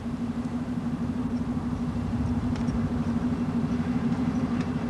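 Steady machinery hum: a constant low drone over a rumble, with a few faint clicks.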